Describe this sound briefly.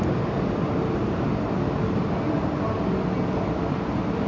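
MTR Kwun Tong line metro train running through a tunnel, heard from inside the train: a steady rumble of wheels on rail.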